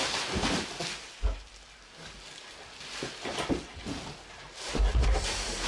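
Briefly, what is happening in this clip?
Bubble wrap and a cardboard box rustling and crinkling as a longboard is pulled out of its packaging.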